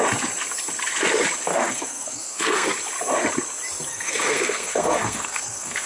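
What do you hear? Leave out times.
Water being bailed by hand out of a flooded wooden longboat with a plastic scoop.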